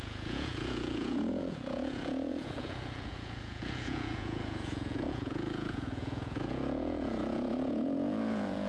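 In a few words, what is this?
dirt bike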